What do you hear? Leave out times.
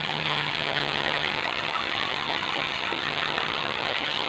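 Water splashing and churning steadily as a dense crowd of catfish thrash at the surface, feeding.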